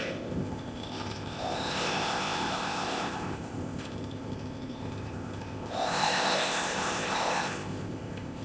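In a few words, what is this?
power saw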